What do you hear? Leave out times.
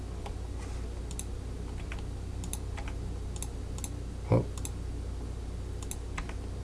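Typing on a computer keyboard.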